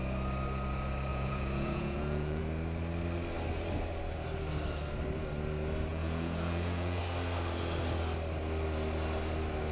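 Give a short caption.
Honda Rebel 250's parallel-twin engine running in town traffic, its pitch rising and falling several times as the rider accelerates and shifts.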